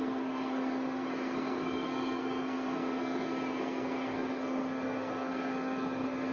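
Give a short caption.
Toro Ultra electric leaf blower running steadily at full speed. Its motor and fan give a steady whine over the rush of air as it blows wet leaves.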